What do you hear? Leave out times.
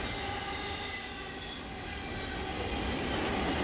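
Intermodal freight train's double-stack well cars rolling past close by: a steady rumble of steel wheels on rail, with a faint high steady squeal from the wheels.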